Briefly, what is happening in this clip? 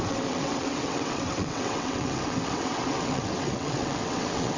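Johnson 120 HP outboard motor on a 19-foot deck boat running at a steady cruising speed, with loud wind and water rush over the hull.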